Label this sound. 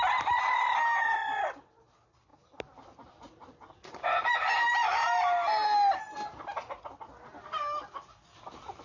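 rooster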